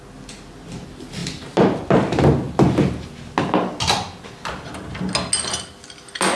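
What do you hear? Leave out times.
Metal F-clamps and bar clamps being loosened and lifted off a glued-up wooden window frame: irregular clunks and knocks of the clamps and their wooden pad blocks against the frame and the bench.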